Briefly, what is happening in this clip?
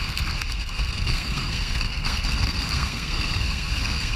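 Storm wind blasting and rumbling against the microphone, with a steady hiss of wind-driven snow or spray.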